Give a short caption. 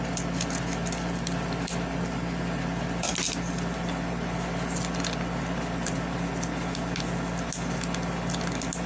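Metal fork clicking and clinking against a glass bowl while mixing moist noodles with seasoning powder and sauce.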